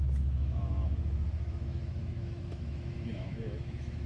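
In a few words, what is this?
vehicle engine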